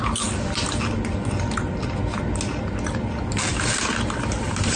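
A person chewing dill pickle popcorn, with faint, irregular crunches that come a little thicker about four seconds in.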